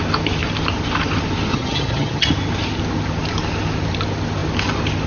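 A person chewing food: faint, scattered wet mouth clicks, with one sharper click about two and a half seconds in.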